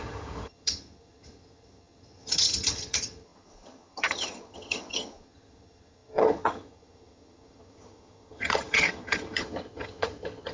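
Small tablets are handled and tipped from a plastic pill bottle, with one sharp click, followed by a run of small crunches as the tablets are chewed without water.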